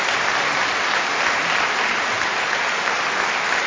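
Large audience applauding steadily, many hands clapping together, at the close of a talk.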